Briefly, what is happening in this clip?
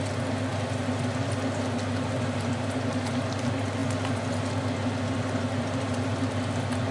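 Yogurt sauce boiling in a frying pan on an electric grill: a steady bubbling and spitting over a low hum, as the sauce reduces and thickens.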